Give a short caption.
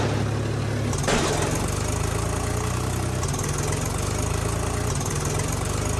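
Tractor engine running steadily at idle.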